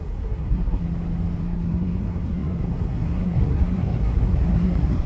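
Chrysler CM Valiant's 265 Hemi inline six running while the car drives along, heard from inside the cabin with road rumble. A steady engine tone sets in about half a second in and the sound grows slightly louder.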